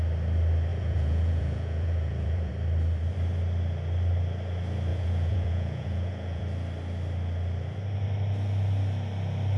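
A deep, steady rumbling drone played loud over a club sound system, with a hiss above it.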